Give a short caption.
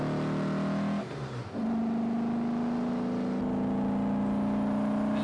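Modified VW Beetle's air-cooled flat-four with twin Weber 40 IDF carburettors, through an SS143 exhaust, pulling hard through the gears.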